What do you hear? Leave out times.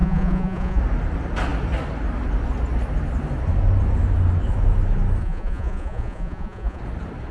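City street traffic noise.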